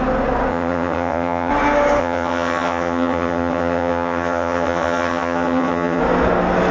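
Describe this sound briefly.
Several Super GT race cars braking hard into a chicane and accelerating out, their engines overlapping and falling and rising in pitch through the gears.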